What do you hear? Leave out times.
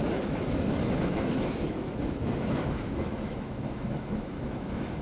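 Metro train running through a tunnel, heard from inside the carriage: a loud, steady rumble of wheels on rails.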